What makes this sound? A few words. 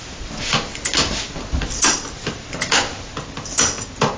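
clicks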